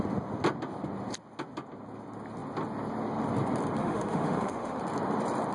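Wind rushing over a phone's microphone, dipping sharply about one and a half seconds in, with a few sharp clicks and knocks in the first three seconds.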